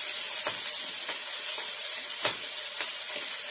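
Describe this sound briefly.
Oil sizzling in a hot stainless steel pot as wet par-boiled rice is tipped and spooned in from a metal colander. The sizzle starts suddenly a moment in and slowly dies down, with occasional clicks of the spoon against the metal colander and pot.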